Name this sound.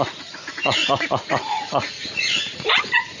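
poultry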